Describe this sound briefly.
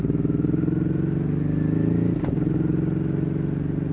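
Ducati Hyperstrada's 821 cc L-twin engine under way, the revs rising and falling repeatedly as the bike accelerates and slows.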